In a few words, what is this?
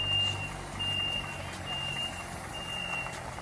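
reversing alarm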